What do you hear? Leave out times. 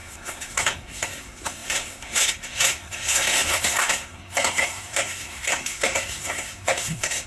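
A spoon scraping and clicking against a plastic mixing bowl in quick, irregular strokes while margarine and sugar are creamed together by hand, the sugar grating in the mixture.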